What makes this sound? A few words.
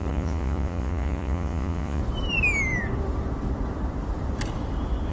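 starling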